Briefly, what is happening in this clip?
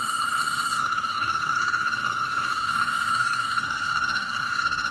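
Small lathe spinning a pool cue at low speed, its drive giving a steady high-pitched whine, while the cutting tool takes a pre-cut on a Kamui Black soft leather tip.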